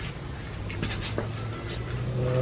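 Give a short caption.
Metal fork clicking and scraping against the plate while twirling fettuccine noodles, in short sharp ticks.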